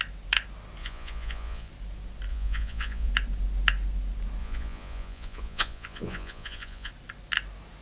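Light, irregular clicks and ticks of a small screwdriver working the tiny screws in the metal plate of a camcorder's image-sensor block, over a low hum.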